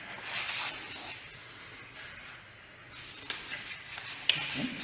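Soft rubbing and rustling of two people's arms and clothing in hand-to-hand sparring practice, with a couple of light taps and a short low voice sound near the end.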